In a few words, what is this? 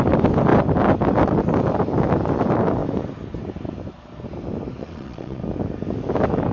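wind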